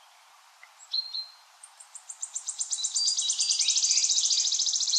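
Wood warbler singing: two short notes about a second in, then a run of notes that speeds up into a fast, shivering trill lasting a few seconds and ending near the close.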